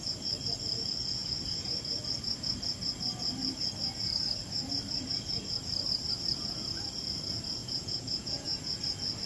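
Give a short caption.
Crickets trilling: a faint, steady, high pulsing chorus that never lets up.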